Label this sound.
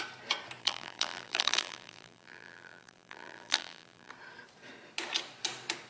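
ratchet wrench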